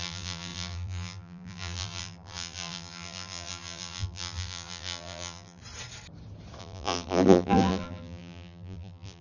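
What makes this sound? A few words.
wire brush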